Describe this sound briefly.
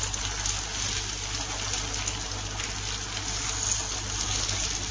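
Beaten egg sizzling in hot margarine in a nonstick frying pan, a steady hiss with fine crackle.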